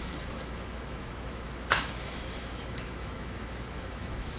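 Small metal clicks and taps from handling a hydraulic control valve body while a spool is worked into its bore. There is one sharp click about one and a half seconds in and a louder one at the very end, over a steady low hum.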